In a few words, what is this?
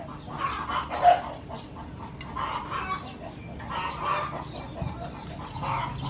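chicken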